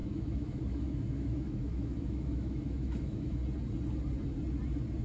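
Steady cabin noise inside a Boeing 757-300 on approach: an even low rumble of engines and airflow heard from a window seat.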